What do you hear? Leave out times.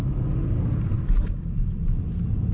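Steady low rumble inside the cabin of a 2003 BMW E46 with a 2.2-litre petrol inline-six, driving slowly: engine and drivetrain noise.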